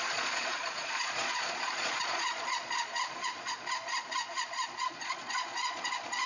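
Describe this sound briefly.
Cordless drill driving a hole saw through sheet metal.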